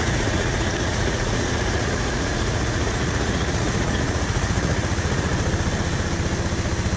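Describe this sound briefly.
A homemade tank's engine running steadily as the tank drives and tows a car chassis.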